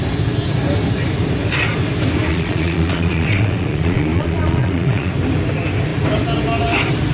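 Busy street-stall ambience: a steady low rumble of traffic under background chatter, with a few light clinks.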